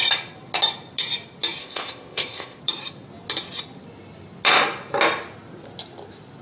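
Stainless steel spoon scraping and tapping against a ceramic plate and bowl: a quick run of light clinks, then two louder knocks about five seconds in.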